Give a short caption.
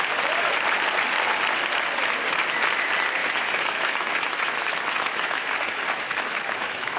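Large audience applauding steadily, with a few voices calling out among the clapping.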